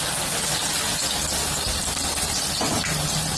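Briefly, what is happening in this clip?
Wheat-flour malpua batter frying in hot oil in a pan.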